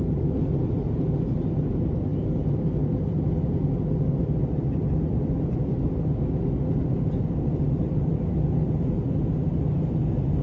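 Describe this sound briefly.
Steady low drone inside the cabin of an Airbus A321 airliner: engine and air noise.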